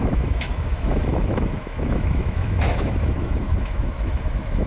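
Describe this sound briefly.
Diesel engines of a JCB tracked excavator and a tipper truck running steadily with a low rumble.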